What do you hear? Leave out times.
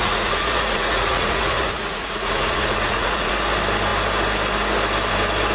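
Sawmill band saw running and cutting a log as it is fed past the blade, a steady motor hum under the hiss of the cut.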